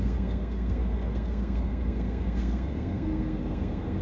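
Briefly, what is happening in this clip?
Vehicle driving slowly on a dirt road, heard from inside the cabin: a steady low rumble of engine and tyres on the gravel, with a few faint ticks.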